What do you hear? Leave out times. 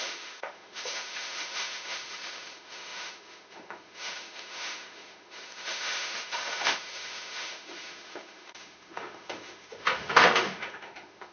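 A plastic bread bag rustling and crinkling as slices are taken out.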